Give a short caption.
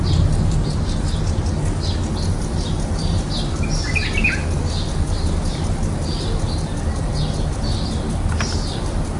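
Small birds chirping on and off over a steady low hum and a faint high hiss, with scattered clicks of keyboard typing. It is a mixed office-and-park ambience.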